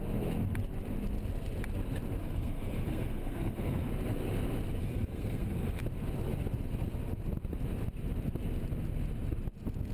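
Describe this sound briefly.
Subaru Impreza WRX STI's turbocharged flat-four heard from inside the cabin, its pitch rising and falling over and over as the car accelerates and lifts through corners, over steady road and tyre noise.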